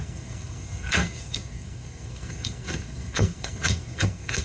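Sharp little metal clicks and taps from a throttle body being seated against its intake manifold and its screws being set by hand: one click at the start, the loudest about a second in, then a run of irregular clicks in the last two seconds.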